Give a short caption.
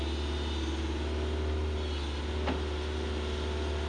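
Kobelco SK160 excavator's diesel engine running steadily under load.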